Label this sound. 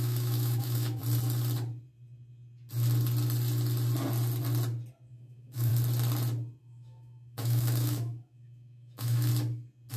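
welder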